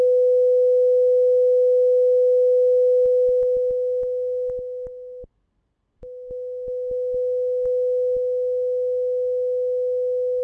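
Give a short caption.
Steady 500 Hz sine tone from a PhET sound-wave simulation, its loudness stepping up and down as the simulated listener and the amplitude setting are moved in a two-speaker interference demonstration.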